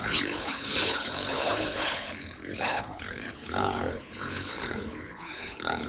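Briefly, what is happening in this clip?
A pen of domestic pigs grunting and oinking at feeding time, many animals at once in a continuous, overlapping clamour as they jostle for feed.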